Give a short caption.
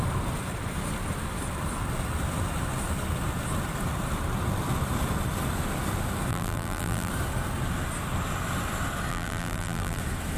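Steady road noise heard from inside a moving car at highway speed: a constant low rumble of tyres and engine, with no sudden events.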